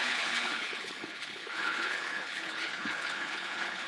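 Rally car at speed on a loose gravel stage, heard from inside the cabin: the engine runs steadily under load over the constant rumble of tyres and gravel, with an occasional knock.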